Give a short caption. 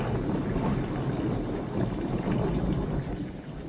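Rainwater pouring in a stream off the edge of a tiled roof and splashing down.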